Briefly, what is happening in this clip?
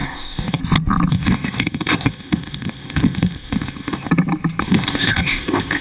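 Quad bike engine running steadily.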